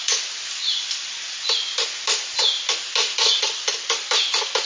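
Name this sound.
animal call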